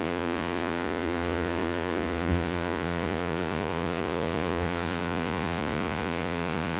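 Portable air conditioner running with a steady hum, and a couple of soft knocks just after the start and about two and a half seconds in.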